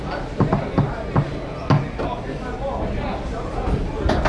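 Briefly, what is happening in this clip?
Foosball in play: irregular sharp clacks and knocks of the ball striking the plastic men and table walls and of rods banging.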